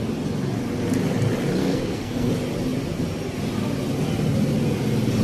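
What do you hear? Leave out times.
Road traffic.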